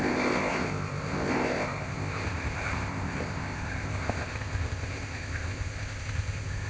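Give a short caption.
Can-Am Commander side-by-side's Rotax V-twin engine pulling under throttle, its pitch rising and falling as the throttle opens and eases off, with a few quick swoops down and back up.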